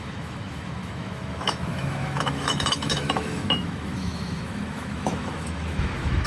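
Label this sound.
camshaft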